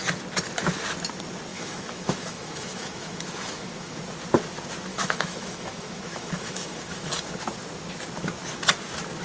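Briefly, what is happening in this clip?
Maltipoo puppy chewing and pawing at a Garmin GPS unit on carpet: faint, irregular clicks, scratches and rustles, with a few sharper clicks scattered through.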